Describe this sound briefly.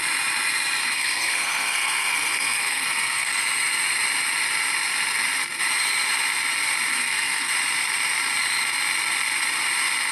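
Steady static hiss from an IFR FM/AM-1200 radio service monitor's receiver speaker while the unit is out of lock.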